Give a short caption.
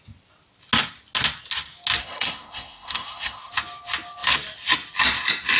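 Kitchen knife slicing through a peeled raw onion on a glass cutting board: crisp crunching cuts with the blade clicking on the glass, in irregular runs of strokes with short pauses between them.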